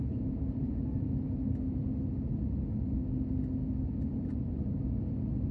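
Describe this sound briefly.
Steady jet airliner cabin noise: a dense drone of engines and rushing air, with a steady low hum over it.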